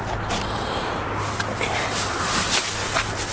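Camera handling noise: fabric rubbing and brushing over the microphone with scattered knocks and clicks, over a steady low hum, fading out at the end.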